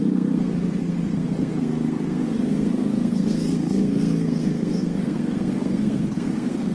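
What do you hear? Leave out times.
Steady noise of road traffic.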